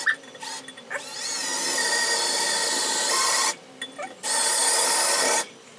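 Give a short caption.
Cordless drill boring into the thin stainless steel shell of an empty fire extinguisher, run in about seven short bursts that start and stop. Each burst carries a steady high whine from the bit cutting the steel, with a few short squeaks between runs.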